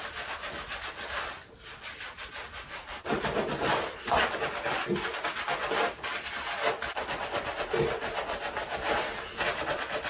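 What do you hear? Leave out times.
Hands scrubbing shampoo lather through hair and scalp: a faint, continuous wet rubbing.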